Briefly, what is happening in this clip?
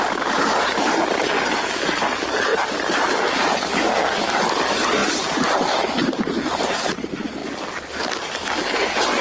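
Rushing wind noise on a body-worn camera's microphone, mixed with crackling rustle of clothing against the camera and footsteps crunching on snow as a person walks quickly.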